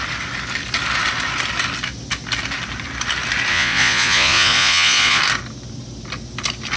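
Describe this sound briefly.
Battery-powered toy R160 subway train's small motor and plastic gears whirring with a fast clicking rattle.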